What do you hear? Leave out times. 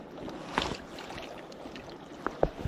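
Small creek running, with water splashing and a few light knocks as a trout is handled in a landing net at the water's edge.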